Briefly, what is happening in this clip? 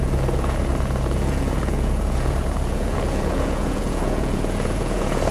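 Helicopter running steadily, heard close from the landing pad.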